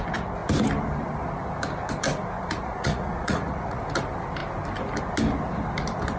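Irregular small clicks and taps of a screwdriver and wire ends against the contact terminals and plastic housing of a crane pendant push-button station being wired, the loudest about half a second in.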